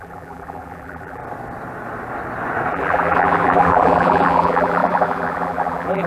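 A vehicle passing by on the road: a rush of noise that swells, is loudest about three and a half seconds in, and fades again.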